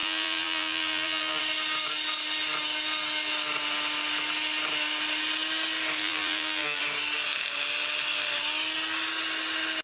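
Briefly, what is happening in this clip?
Electric power tools grinding a hardwood block.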